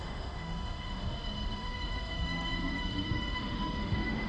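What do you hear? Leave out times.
NMBS/SNCB AM08 (Siemens Desiro) electric multiple unit accelerating past.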